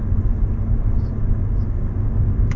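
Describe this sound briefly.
Car being driven: a steady low rumble of engine and road noise.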